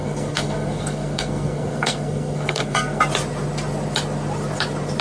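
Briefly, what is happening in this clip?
Chef's knife cutting the hard rind off a pumpkin.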